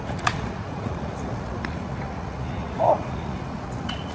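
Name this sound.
ambience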